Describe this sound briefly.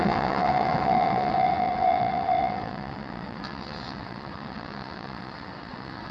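Japanese railway level-crossing warning bell ringing in a steady, evenly repeated ding while a Shin-Keisei Electric Railway train runs through the crossing.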